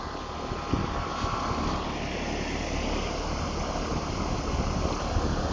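2014 Grand Aire 2-ton, 13 SEER straight-cool central air conditioner condenser running: a steady rush of air from the condenser fan over a low hum.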